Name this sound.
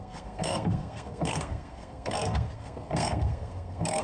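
ratchet wrench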